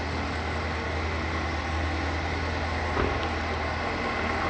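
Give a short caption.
Supercharged 6.2-litre LT4 V8 of a Chevrolet Camaro ZL1 1LE, fitted with headers, idling steadily through its quad-tip exhaust with a deep, even rumble.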